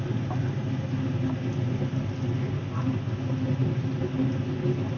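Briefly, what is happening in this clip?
Food frying in hot oil in a pan, sizzling steadily with small crackles, over a steady low hum.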